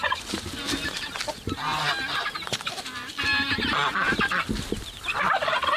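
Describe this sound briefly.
Domestic geese honking over and over, mixed with other poultry calls.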